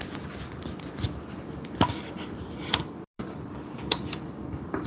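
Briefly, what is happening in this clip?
Handling noise from a smartphone being held and repositioned: scattered taps and light rubbing of fingers on the phone.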